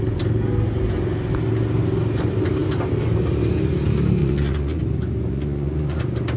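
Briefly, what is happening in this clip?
Vehicle engines in nearby traffic running steadily as a low rumble, with a few sharp metallic clicks scattered through it from a wrench working the bolts of a steel floor panel.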